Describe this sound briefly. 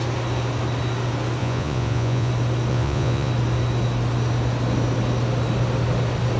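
Steady low machinery hum with a thin, faint high whine above it, unchanging throughout.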